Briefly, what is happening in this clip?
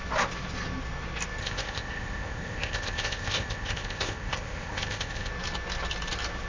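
Typing on a computer keyboard: a run of quiet, irregular key clicks.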